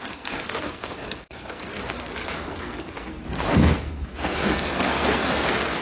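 Plastic wrapping being ripped and crinkled off a rolled-up mattress, a steady crackle with one louder sharp tear or knock about three and a half seconds in.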